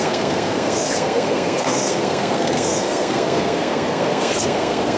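Steady outdoor wind noise on the microphone beside a pond, with faint soft high hisses about once a second and two sharp clicks.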